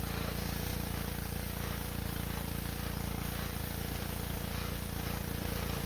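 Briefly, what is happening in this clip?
Gas-engine pressure washer running steadily under the hiss of its wet-sandblasting nozzle, which sprays water and sand against a steel axle housing.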